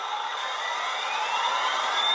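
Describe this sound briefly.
Simulated diesel locomotive engine sound from a Bachmann Class 57 model's factory DCC sound decoder, played through a pair of 20x20x7mm megabass speakers.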